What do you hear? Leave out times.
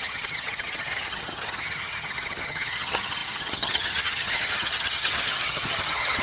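Small electric drive motors of a Spin Master All-Terrain Batmobile RC monster truck whining steadily as it drives through a shallow puddle, with a few faint clicks.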